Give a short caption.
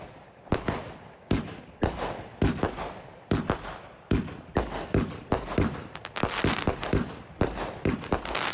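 Consumer firework cakes firing.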